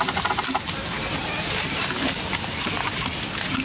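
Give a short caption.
Dry leaf litter crackling and clicking under moving feet.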